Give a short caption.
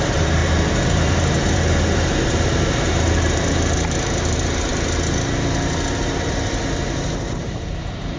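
Caterpillar AP655F tracked asphalt paver working as it lays asphalt.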